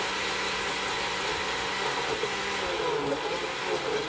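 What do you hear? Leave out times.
Countertop blender running, churning frozen strawberries, ice cream and half-and-half into a milkshake.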